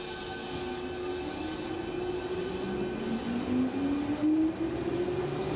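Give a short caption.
Keihan 8000-series electric train standing at an underground platform.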